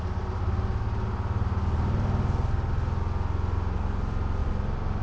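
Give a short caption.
1948 GMC Silversides bus's Detroit Diesel 6-71 two-stroke diesel engine running while the bus is driven, heard from the driver's seat.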